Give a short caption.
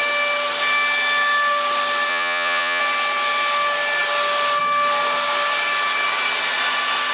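Datron high-speed CNC milling machine cutting a metal block: the spindle whines at a steady pitch over a hiss of cutting.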